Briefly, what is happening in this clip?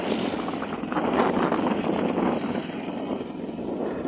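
Motorcycle engine running while riding, with wind and road noise.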